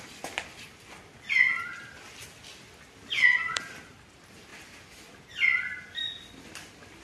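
Kitten meowing over and over: three short, high-pitched calls that fall in pitch, about two seconds apart, with faint clicks between them.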